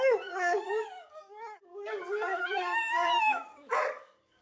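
Pet dogs howling in protest: two long, wavering howls, the second starting about two seconds in, followed by a short, harsher cry near the end.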